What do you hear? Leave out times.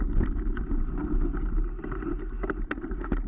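Mountain bike running fast over a rough dirt trail, heard through an action camera's microphone: a loud, steady rumble of wind and tyres, with many sharp rattles and knocks as the bike and camera jolt over bumps.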